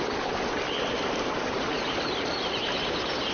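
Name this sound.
stream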